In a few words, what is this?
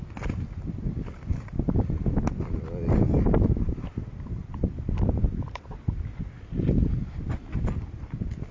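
wind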